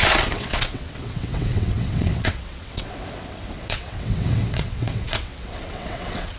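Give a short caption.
Foil wrapper of a Topps Chrome baseball card pack crinkling and tearing open.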